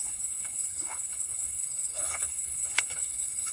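Steady high-pitched chorus of insects, with a few faint small clicks and one sharp click about two and a half seconds in.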